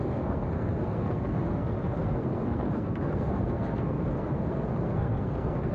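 Passenger express train running, a steady rumble and rush with wind buffeting the microphone. The sound breaks off abruptly near the end.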